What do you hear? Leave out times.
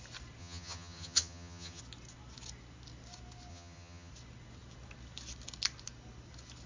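Folded paper crackling and crinkling in the fingers as a small origami model is pinched into shape: faint, scattered quick clicks and rustles in little clusters, over a low steady hum.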